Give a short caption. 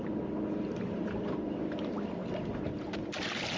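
Bass boat sitting on open water: a steady low hum with faint ticks and slaps of small waves against the hull.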